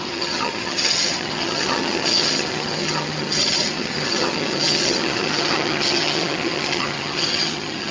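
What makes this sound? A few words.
meat slicer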